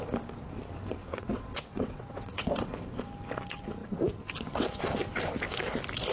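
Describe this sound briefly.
Close-up eating sounds of biting and chewing meat off braised pork ribs, with many sharp, irregular clicks and crunches.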